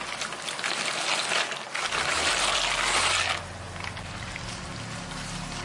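Water boiling hard in a cooking pot: a steady bubbling hiss that grows louder after about half a second and drops off suddenly about three and a half seconds in, leaving a quieter hiss.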